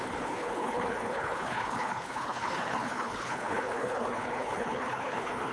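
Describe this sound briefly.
Handheld immersion blender running steadily in a plastic jug of thin pancake batter, its motor whirring as the blade churns the liquid.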